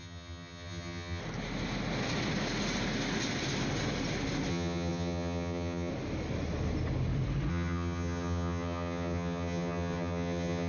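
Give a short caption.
A diesel locomotive hauling a train passes close by, with wheels rumbling and clicking on the rails and a steady low engine drone.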